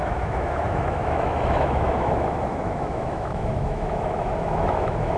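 Steady, muffled rumble of wind and rolling noise while riding a bicycle along a city street, picked up by an action camera's built-in microphone.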